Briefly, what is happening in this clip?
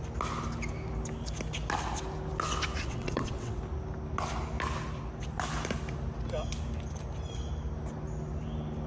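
Pickleball paddles striking the hollow plastic ball in rallies.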